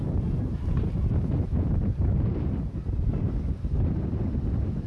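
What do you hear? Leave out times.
Wind buffeting the camcorder's microphone: a loud, uneven low rumble with no speech over it.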